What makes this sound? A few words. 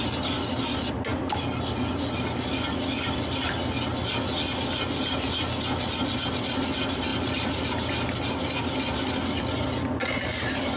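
stirring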